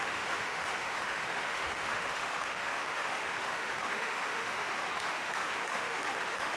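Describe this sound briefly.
A large audience applauding in a big concert hall: dense, steady clapping that keeps on without letting up.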